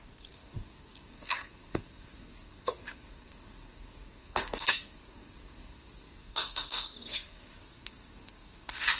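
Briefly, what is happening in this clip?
Hands handling small plastic items and packaging: scattered sharp clicks and taps.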